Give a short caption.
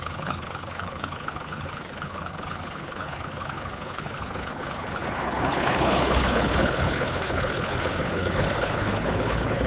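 Farm tractor engines running.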